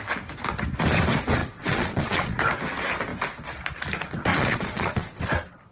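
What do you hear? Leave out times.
Dog making excited vocal noises while playing and scrambling on a bed, mixed with rustling and thumps of bedding.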